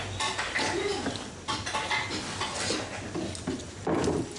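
Eating sounds: fingers mixing and scooping rice on metal plates, with scattered light clinks and scrapes against the metal, and chewing. A louder cluster of clicks comes about three and a half seconds in.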